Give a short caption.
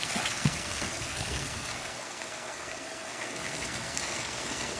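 Swimming pool water running steadily, like water spilling from the pool's wall water features, with scattered light splashes from a child swimming.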